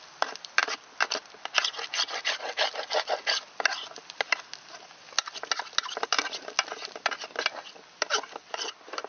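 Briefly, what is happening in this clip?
A metal spoon stirring and scraping scrambled eggs around the bottom of an aluminium army mess tin: quick, irregular scrapes and clicks of metal on metal.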